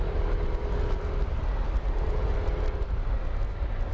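Motorcycle being ridden at low street speed: a steady low rumble of engine and road noise, with a faint whine above it that fades in and out.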